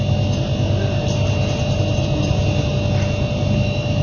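Steady low electrical hum with a thin steady tone above it, and a couple of faint soft rustles from hands working dough in a plate of semolina.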